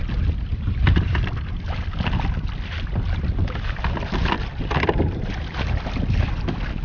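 Wind buffeting the microphone, with choppy waves slapping and splashing against a kayak's hull in short irregular bursts.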